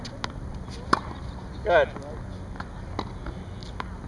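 Tennis ball struck by a racket on a forehand, a single sharp pop about a second in, with a few fainter knocks of the ball before and after it.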